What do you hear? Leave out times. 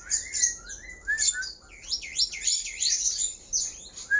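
Caged black-collared starling singing at length: a busy, varied string of short rising whistles, rapid trills and harsh scratchy squawks, broken only by a couple of brief pauses.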